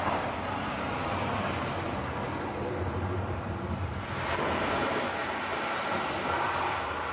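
Sony HT-Z9F sound bar with Z9R rear speakers playing loud, steady, rushing noise from demo content.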